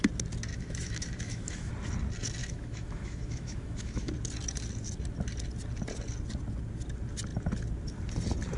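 Scattered light clicks and taps as a hooked fish on a fishing line is handled, over a steady low rumble.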